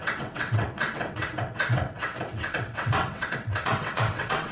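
Rapid, uneven run of metallic clicks and clanks, several a second, with a few dull knocks among them: hand-tool work on metal in a van's engine bay.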